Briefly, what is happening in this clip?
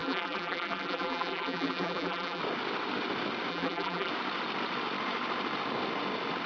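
Eurocopter AS350 B2 helicopter running on the ground with its main rotor turning: a steady, loud turbine whine and rotor noise.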